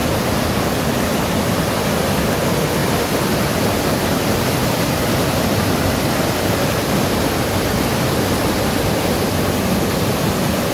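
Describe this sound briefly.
Rushing whitewater of a rocky mountain stream pouring over boulders in rapids, a steady, unbroken rush of water.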